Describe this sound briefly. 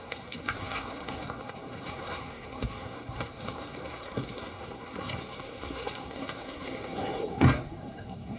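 Chicken wings simmering and bubbling steadily in sauce in an enamelled cast-iron pan, with light clicks of a spatula stirring them.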